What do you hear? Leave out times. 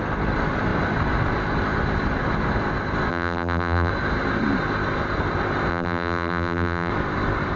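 Motorcycle running steadily at highway speed, heard from a helmet-mounted camera, with a heavy even rush of wind and road noise over the engine's hum.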